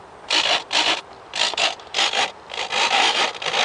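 Handling noise: irregular scuffing and rubbing as the hand-held foam-board jet and camera are moved about. It comes as a few short bursts, then a longer run near the end.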